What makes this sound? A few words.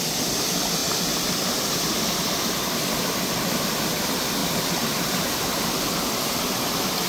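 cicadas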